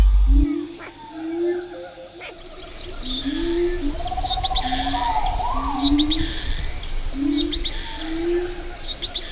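Tropical rainforest animal chorus: a steady high-pitched insect drone, short low rising calls repeated roughly once a second, a brief trill midway, and high bird chirps joining from about three seconds in.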